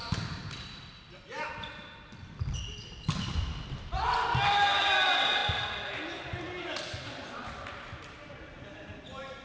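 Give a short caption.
Volleyball play echoing in a sports hall: ball hits and footfalls, with players calling out.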